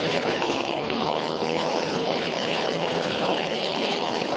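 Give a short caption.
A pack of racing ATVs (quads) on a dirt flat track, many engines running at high revs with pitches wavering as the riders go through the turns.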